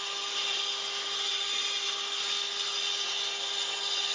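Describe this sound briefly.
A wooden mallet knocking a few times on a clamped glue-up of pine boards.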